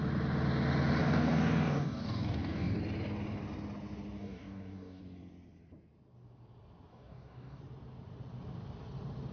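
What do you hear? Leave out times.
Classic heavy trucks driving past one after another, their diesel engines running.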